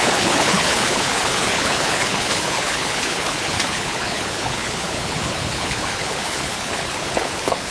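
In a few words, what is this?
fish splashing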